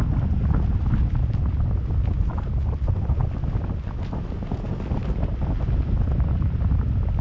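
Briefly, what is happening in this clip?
Wind buffeting the microphone of a camera hanging from a parasail high above the sea: a steady low rumble that swells and eases.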